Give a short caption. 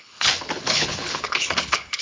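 Wooden floor loom in use: a boat shuttle is thrown through the open shed and caught, and the beater is knocked against the cloth, giving a run of sharp wooden clacks and rattles at an uneven rhythm.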